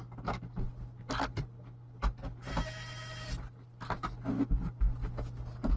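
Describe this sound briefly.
Clicks and knocks of an all-in-one computer being handled as its laptop battery and plastic cover are pressed into place and the machine is moved, over a steady low hum.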